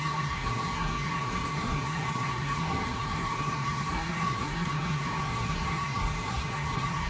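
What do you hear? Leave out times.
Steady, unchanging hiss with a constant high whine and a low hum, and no separate events.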